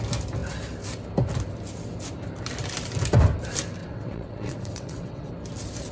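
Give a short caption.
A long knife cutting through a baked puff pastry crust.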